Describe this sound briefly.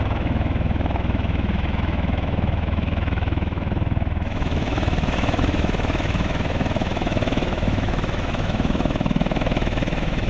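MV-22B Osprey tiltrotor running on the ground, its twin turboshaft engines and spinning proprotors making a steady heavy drone.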